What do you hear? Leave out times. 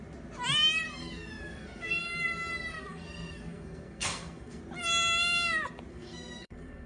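Domestic cat meowing repeatedly: about six meows in a row, some short and some drawn out.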